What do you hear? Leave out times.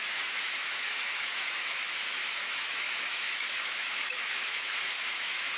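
Steady rushing hiss of river water. A few short, sharp clicks cut through it.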